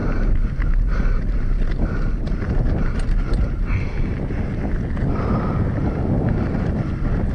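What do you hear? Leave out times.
Wind buffeting the microphone at speed, over a steady rush with many small clicks and clatters of a hardtail mountain bike rolling over rocks and loose ground.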